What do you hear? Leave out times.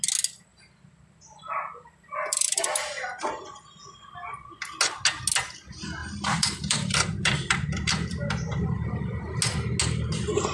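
Socket ratchet clicking in short runs as bolts on an engine's cylinder head are tightened.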